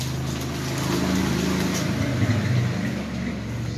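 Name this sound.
motor hum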